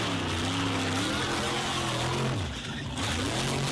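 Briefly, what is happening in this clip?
Formula offroad buggy's racing engine revving hard, its pitch rising and falling again and again as the throttle is worked.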